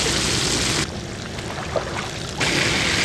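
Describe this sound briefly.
Fish frying in hot oil in a frying pan.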